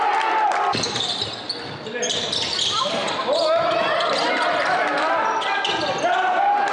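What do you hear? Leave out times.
Basketball game in a sports hall: the ball bouncing on the wooden court and voices calling out, echoing in the large room.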